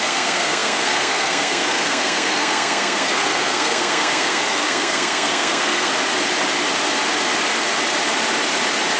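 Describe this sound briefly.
Automatic car wash gantry spraying water over a car: a steady, even hiss of spray with a faint steady whine from the machine.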